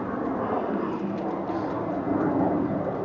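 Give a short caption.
Steady drone of a distant engine, holding at much the same level throughout.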